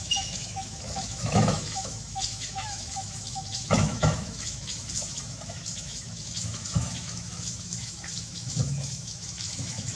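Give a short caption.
Steady patter of rain with dripping water, joined by a faint pulsing tone through most of the stretch and a few soft knocks.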